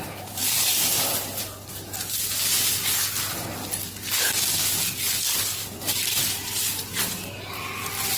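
Hands rolling and twisting plastic raffia strands against a bare thigh to ply them into a cord: repeated rustling, crinkling rubs, roughly one stroke a second.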